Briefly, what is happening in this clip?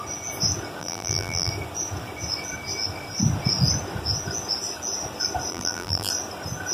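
Crickets chirping in a steady, high-pitched pulsing trill.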